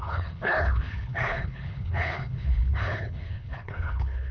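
A man breathing hard in short, quick puffs, about one a second, while straining to dig into a rotten stump with a stick.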